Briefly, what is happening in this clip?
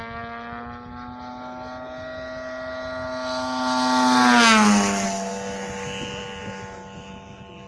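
Radio-controlled model airplane's engine and propeller making a flyby.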